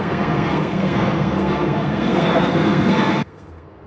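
Airplane passing overhead, a loud steady engine noise that cuts off suddenly near the end.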